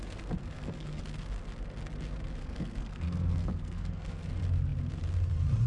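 Steady rain on a moving car's windshield and body, with a low rumble that grows louder in the second half.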